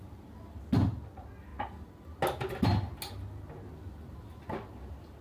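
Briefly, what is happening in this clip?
Plastic side cover of an HP LaserJet Pro MFP M26a printer being pried off its chassis with a screwdriver: a string of sharp plastic clicks and knocks.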